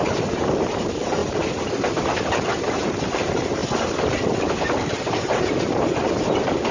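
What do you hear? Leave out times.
Passenger train rolling along the track: a steady rumble and rattle with wheels clicking over the rail joints.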